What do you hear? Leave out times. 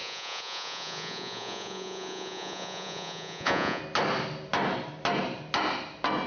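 An angle grinder's whine that slows and falls in pitch as it winds down.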